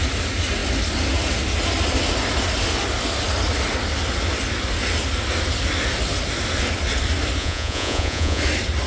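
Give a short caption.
Freight wagons, tank cars and sliding-wall box wagons, rolling past on the rails: a steady, unbroken low rumble of wheels on track.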